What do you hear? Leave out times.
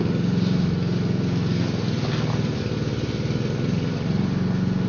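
An engine idling steadily.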